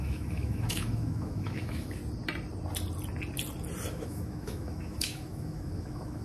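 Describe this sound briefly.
Close-up eating sounds: instant noodles being taken in and chewed, with scattered sharp clicks of a metal fork and spoon against the plate.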